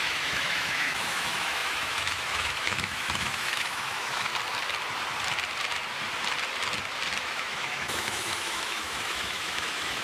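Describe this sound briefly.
HO scale model trains running on sectional track: a steady rushing hiss of metal wheels on the rails, peppered with fast fine clicking from the rail joints.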